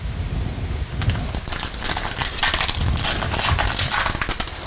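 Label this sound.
card pack wrapper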